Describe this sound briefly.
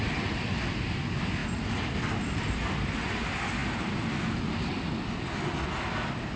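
Freight train of covered hopper wagons rolling past: a steady rumble of wheels on rails, with scattered sharp clicks from the wheels and couplings.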